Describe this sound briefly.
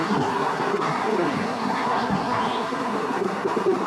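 Background birds calling: short, repeated low cooing notes.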